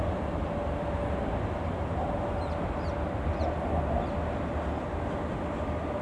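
DB Class 185 (Bombardier TRAXX) electric locomotive running past: a steady low rumble with a constant whine. A few short bird chirps sound about three seconds in.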